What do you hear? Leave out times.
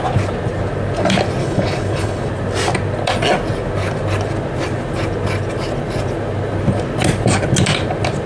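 Steel open-end spanners clicking against each other and the spindle as a small faceplate is tightened onto the spindle of a Proxxon DB 250 mini lathe: about half a dozen scattered sharp metallic clicks, in pairs and threes, over a faint low hum.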